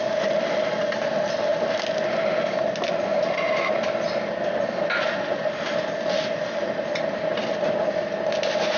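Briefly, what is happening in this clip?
Small DC blower of a wood-pellet burner running slowly at low voltage with a steady hum, under scattered clicks and scrapes of a wooden pizza peel and metal tongs.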